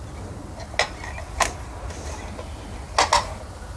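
Sharp plastic clicks from the line-feed spool head of a Parkside 20V cordless grass trimmer as its button is pressed and the spool steps round: one click about a second in, a fainter one shortly after, and a quick double click near the end.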